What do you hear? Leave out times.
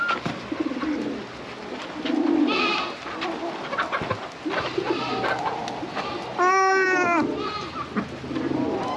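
Young goat bleating several times in wavering, quavering calls while held for an injection under the skin.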